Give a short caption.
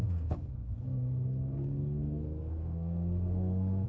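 Nissan Maxima's 3.5-litre V6, on a 3-inch ISR single-exit exhaust, heard from inside the cabin with the windows up as the car accelerates through the gears of its six-speed manual.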